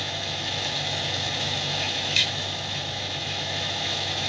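Steady mechanical hum with a hiss over it, constant background machine noise, and one sharp click from the metal knitting needles about halfway through.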